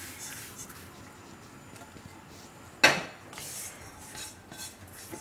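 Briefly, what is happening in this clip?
Roasted white sesame seeds sliding off a kadai onto a steel plate, with a soft hiss that fades within the first moment.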